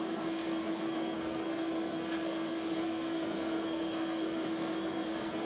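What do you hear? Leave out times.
Tupolev Tu-204 airliner taxiing, heard from inside the cabin: its twin turbofan engines and cabin air make a steady hum with a constant droning tone.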